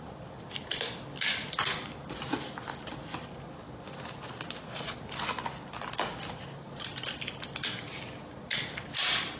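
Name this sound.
tape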